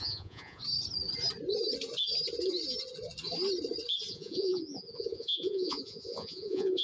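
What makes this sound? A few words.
pigeon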